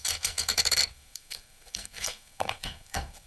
Sound effects > Objects / House appliances
Camera SD Card and Battery Inserting and Removing
The sounds of an SD Card and Battery being inserted to and removed from an EOS R10 camera. Recorded with a 1st Generation DJI Mic and Processed with ocenAudio
dslr, photography, mirrorless, video, sd, battery, canon, card, camera, photo, click